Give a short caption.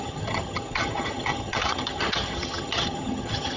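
Scissors snipping paper in short, irregular cuts.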